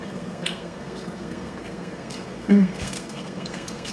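Close-miked wet eating sounds of king crab meat being pulled apart, dipped in seafood sauce and chewed: scattered short smacks, squishes and clicks. About two and a half seconds in there is one brief hum-like voice sound.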